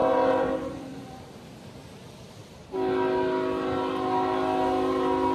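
Diesel locomotive's multi-chime air horn sounding on an approaching freight train: a short blast, then about two and a half seconds later a long blast that is still sounding at the end.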